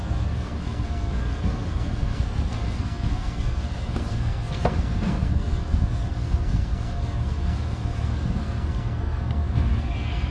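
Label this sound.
machine hum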